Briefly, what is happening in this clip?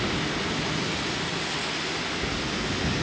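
Thunder rumbling.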